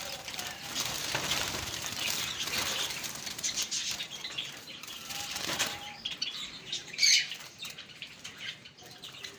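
Java sparrows flapping their wings as they fly about inside a wire cage while a hand reaches in among them, with a few short chirps. A brief louder sound stands out about seven seconds in.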